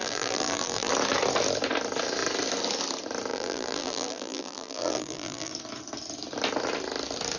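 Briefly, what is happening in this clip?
A long chain of small painted wooden dominoes toppling one after another: a rapid, continuous clatter of wood on wood.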